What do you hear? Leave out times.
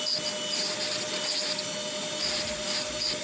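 Vacuum cleaner running with a steady whine, its nozzle rubbing and scraping now and then against the truck cab's interior surfaces.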